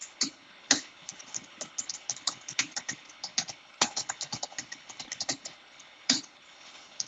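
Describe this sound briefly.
Computer keyboard typing.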